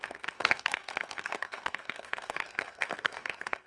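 Small audience applauding, dense irregular hand clapping that cuts off suddenly about three and a half seconds in.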